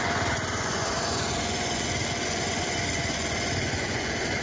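Small engine running steadily at a constant speed, with a faint steady whine above the engine noise.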